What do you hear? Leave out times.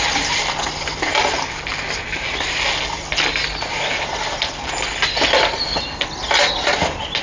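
Irregular clicks, knocks and scrapes of a drain-inspection camera's push rod being fed along the pipe and handled at the reel, a few sharper knocks standing out, over a faint steady high-pitched whine.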